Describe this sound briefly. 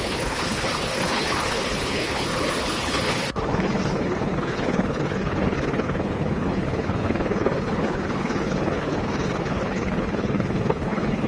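AH-64 Apache attack helicopters running on the ground, rotors turning: a steady rush of rotor and twin-turbine engine noise.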